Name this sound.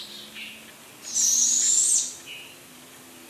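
owl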